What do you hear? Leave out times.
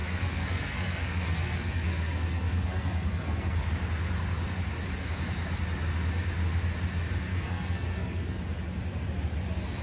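Locomotive running: a steady low rumble under a continuous hiss.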